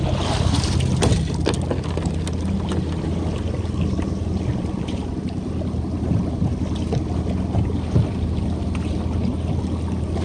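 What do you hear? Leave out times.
Small boat's motor idling at low speed, a steady low hum.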